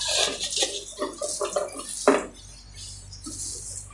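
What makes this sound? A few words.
water pouring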